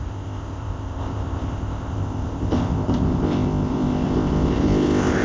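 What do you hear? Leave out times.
Class 37 diesel locomotive 37227's English Electric V12 engine growing louder as the locomotive comes up alongside, with a few metallic clanks.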